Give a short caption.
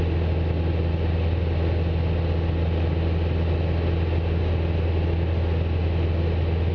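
Single-engine light aircraft's engine and propeller running at a steady low drone, heard from inside the cockpit.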